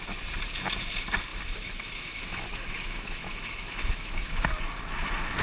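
Mountain bike riding over a dry, leaf-covered dirt trail, heard from a helmet camera: steady wind rumble on the microphone with tyre and trail noise, and a few sharp rattles from bumps, growing louder near the end.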